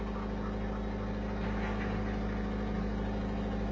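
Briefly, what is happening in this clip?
Fishing boat's engine running steadily at idle, a low drone with a strong even hum.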